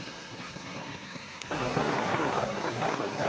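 A Hero Splendor Plus's single-cylinder four-stroke engine running at a steady low idle, then about one and a half seconds in loud wind rush on the microphone sets in as the motorcycle pulls away. The sound drops out briefly right at the end.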